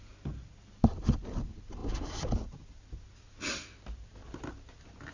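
Cardboard board-game box handled and its lid slid off: a thud and a sharp knock, then a couple of seconds of cardboard scraping and rustling, and another short scrape about three and a half seconds in.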